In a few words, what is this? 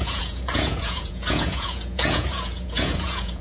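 chainsaw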